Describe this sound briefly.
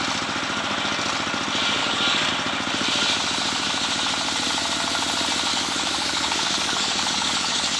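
Engine-driven, home-built circular sawmill running steadily while its belt-driven blade rips teak heartwood: a constant engine drone with a steady hiss of cutting over it.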